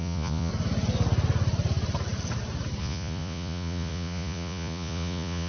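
Low, steady engine rumble of a motor vehicle, swelling louder about a second or two in and then settling, with a faint hiss and a few small clicks.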